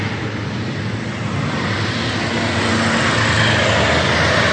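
A steady low mechanical hum over a faint even background noise.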